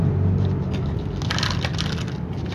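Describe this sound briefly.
A cat crunching dry kibble from a small plastic bowl.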